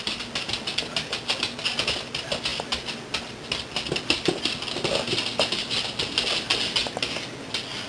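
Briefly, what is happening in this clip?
A dog's claws clicking on a hardwood floor as it walks and turns.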